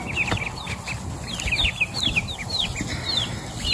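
Young ducklings, about a week or ten days old, peeping in a steady run of short, high chirps that each fall in pitch, several a second.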